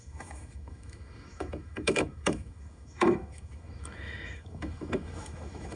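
A few sharp clicks and knocks from something being handled, bunched together about one and a half to two and a half seconds in, with a single louder knock shortly after and a brief rustle later.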